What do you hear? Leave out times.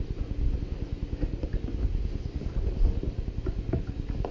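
Cardboard keyboard box being handled and opened, with scattered small knocks, taps and scrapes of the box and its packaging.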